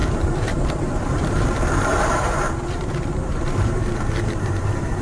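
Steady engine and road noise of a car in motion.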